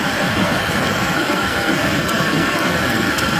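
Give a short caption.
Brass pressure stove burner running with a steady hiss under a wok, while slices of duck sizzle in the pan, with a few faint ticks.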